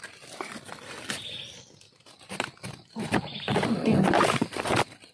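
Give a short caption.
Dry leaf litter crackling and rustling as a hand brushes it aside and fingers scrape at the soil.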